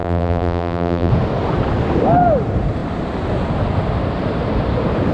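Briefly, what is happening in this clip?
Whitewater rapids rushing and churning around a paddle raft, with wind buffeting the microphone.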